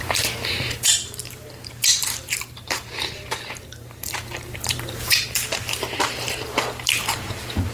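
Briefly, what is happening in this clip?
Close-miked crunching and chewing of potato chips, many sharp crunches in quick succession.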